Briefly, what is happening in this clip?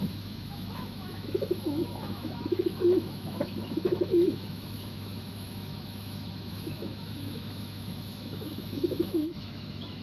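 A male field cricket chirping.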